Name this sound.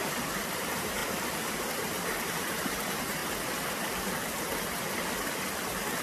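stream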